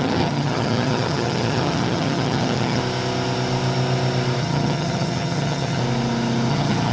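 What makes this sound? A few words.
pickup truck engine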